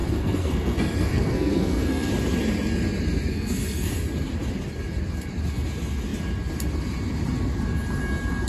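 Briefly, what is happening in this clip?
Freight train rolling past at close range: a steady rumble of cars and wheels on the rails.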